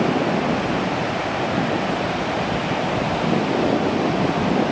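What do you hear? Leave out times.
Ocean surf breaking on a sandy beach: a continuous rush of waves that swells and eases a little as each line of breakers comes in.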